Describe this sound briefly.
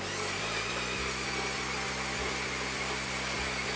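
LEGO toy trains running on plastic track, the 10277 Crocodile locomotive driven by a Powered Up Technic large motor: a faint, steady electric-motor whir and gear noise.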